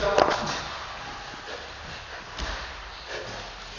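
A thud of wrestlers' bodies hitting the mat right at the start, with a brief scuffle and a short vocal sound, then only steady room noise.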